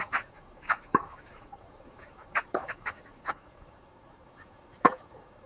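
Tennis ball being hit by rackets and bouncing on the court: a series of short, sharp hits in small clusters, the loudest one about four and a half seconds in.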